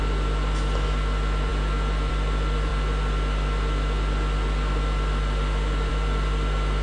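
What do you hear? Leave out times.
A steady low hum with several faint steady tones above it, unchanging throughout.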